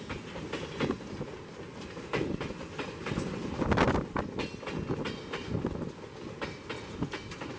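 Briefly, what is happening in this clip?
Empty flat wagons of a freight train rolling past, their wheels knocking over the rail joints with a run of irregular clanks and rattles.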